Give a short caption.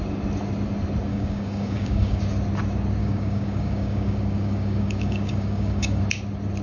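Handling noise of a phone's USB charging cable and charger brick over a steady low hum.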